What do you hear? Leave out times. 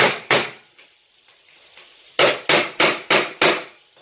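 Hammer driving a screw through an old tin tray to punch holes in the metal.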